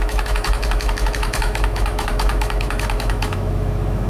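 Computer keys tapped rapidly and repeatedly, several clicks a second, stopping about three and a half seconds in: stepping back through the moves of a chess game on screen.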